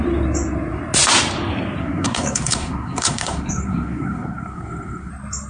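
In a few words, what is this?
rifle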